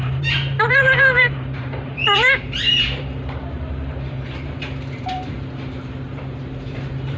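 Caged green parakeet calling: a quick run of about five calls about half a second in, then two shorter calls around two and a half seconds in. A steady low hum runs underneath and stops near the end.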